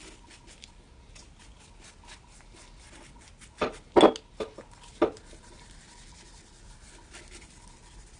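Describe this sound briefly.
Bristle brush scrubbing liquid onto a steel cleaver blade: a soft, scratchy brushing sound, broken by about seven sharp knocks of brush or metal against the blade and table.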